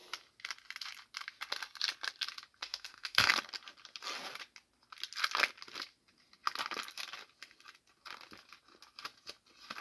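Foil wrapper of a Donruss football trading-card pack being torn open and crinkled by hand, in a series of irregular crackling rustles, the loudest about three and a half seconds in.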